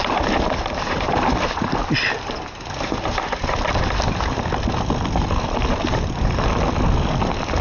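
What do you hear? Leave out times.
Mountain bike descending a rocky trail: tyres rolling and crunching over stones, with many short knocks and rattles from the bike, over a low rumble of wind on the helmet-camera microphone.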